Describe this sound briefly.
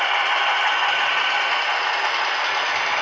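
HO scale model freight train running past on its track: a steady mechanical rattle of the cars' wheels on the rails and the locomotive's drive gears.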